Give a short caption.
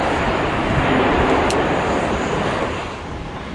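A Boeing 737-800's CFM56 jet engines running loud as the airliner rolls out on a wet runway after landing.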